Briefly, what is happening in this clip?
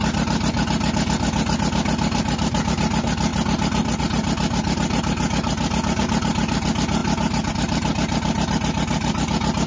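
LS V8 swapped into a squarebody Chevy truck, running steadily on its first start with a couple of cylinders not firing, which the owner puts down to rust-fouled injectors on the right bank and fuel pressure that is too high.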